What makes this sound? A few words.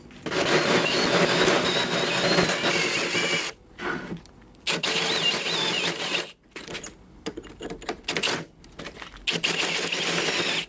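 drill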